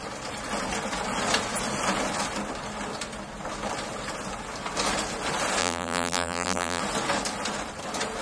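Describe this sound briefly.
Hail pelting a window pane.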